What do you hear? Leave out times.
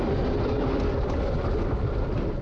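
Yamaha dirt bike engine running on the move under varying throttle, with wind on the microphone.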